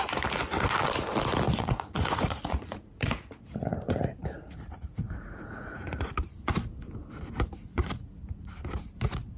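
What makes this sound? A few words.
card pack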